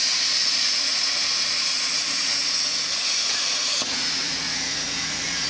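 Cutting torch on a beam coping machine cutting through a steel wide-flange beam, a loud steady hiss over a steady machine hum. About four seconds in the sound shifts abruptly, the high hiss easing and a low rumble coming up.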